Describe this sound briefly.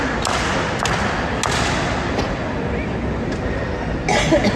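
Sharp clacks from the honor guards' drill (boots and rifles striking the stone floor): four evenly spaced strikes.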